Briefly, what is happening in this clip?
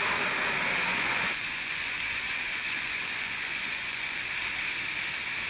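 Rushing water of an underground limestone cave stream, a steady hiss-like roar.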